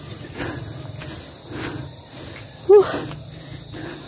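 Crickets trilling steadily in a continuous high-pitched chorus. About three seconds in comes one short, loud, pitched vocal sound.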